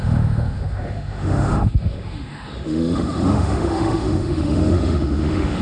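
Elephant calf's deep rumble call, in two stretches: a short one at the start and a longer, steadier one from about halfway on. A single sharp knock about two seconds in.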